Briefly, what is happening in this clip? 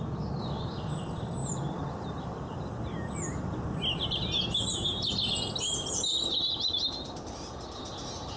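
Wild birds chirping and singing in several bursts over a quiet steady background.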